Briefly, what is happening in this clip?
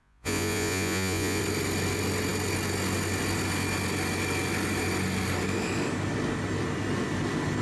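Industrial machinery of a PP melt-blown filter cartridge production line running steadily: a dense hum with several steady whining tones.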